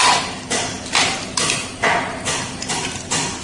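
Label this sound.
spoon in pot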